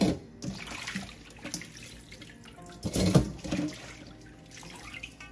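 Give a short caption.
Raw shrimp being washed by hand in a stainless steel bowl of water: irregular splashing and sloshing, with water dripping off through a mesh strainer.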